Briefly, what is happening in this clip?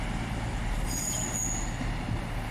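Avanti West Coast Class 221 Super Voyager diesel-electric multiple unit running past.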